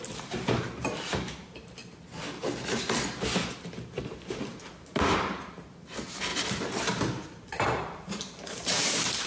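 A cardboard shipping box being opened by hand: a knife scraping through the packing tape and the box rubbing and rustling, with one sharp knock about five seconds in and a longer ripping sound of tape being torn near the end.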